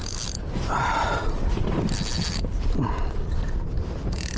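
Spinning reel being cranked against a hooked fish, under a steady low rumble of wind on the microphone, with three short bursts of hiss about two seconds apart.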